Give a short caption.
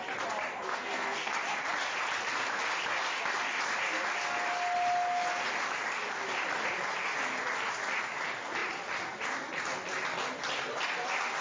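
An audience applauding steadily, a dense continuous clapping throughout.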